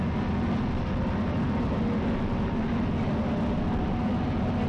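Nagara 600-series diesel railcar running steadily along the line, heard from inside the car: a loud, even low drone of the engine and running gear.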